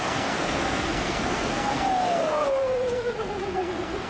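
Steady rush of ocean surf breaking on the beach. About two seconds in, a voice gives one long, wavering, falling "ooh".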